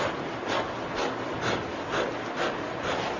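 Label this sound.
scissors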